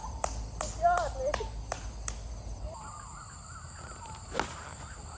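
A golf club striking the ball off fairway turf about four and a half seconds in: one sharp, loud crack. Before it comes a regular ticking, about three a second, in the first half, with faint bird calls.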